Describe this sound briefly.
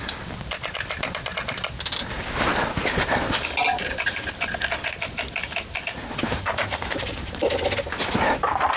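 Runs of rapid small metallic clicks and rattles as threaded inspection caps with new washers are handled and screwed onto the cylinder heads of a Vincent V-twin engine.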